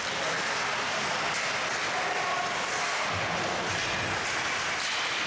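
Steady noise in an ice hockey rink during live play: crowd noise in the stands and skates on the ice, with a few faint raised voices and no sharp stick or puck hits.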